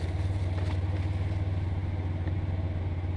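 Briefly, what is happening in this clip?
Polaris Ranger XP 900 side-by-side's twin-cylinder engine running at a steady speed, a loud, even low drone that does not rev up or down.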